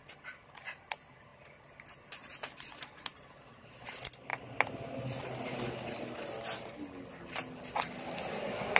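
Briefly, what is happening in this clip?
Light metallic clicks and taps as a steel tube and a knife blade are handled.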